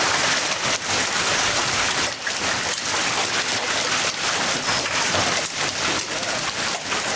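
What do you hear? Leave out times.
Hailstorm: a dense, steady patter of hailstones striking the ground and yard, made of countless separate small impacts.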